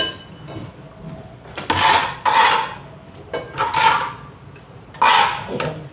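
Knife work on red onions on a plastic cutting board, with the pieces handled onto a plate. There are about six separate short cutting and scraping strokes with quiet gaps between, the loudest two coming close together about one and a half seconds in.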